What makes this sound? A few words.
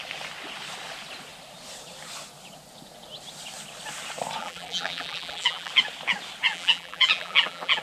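bird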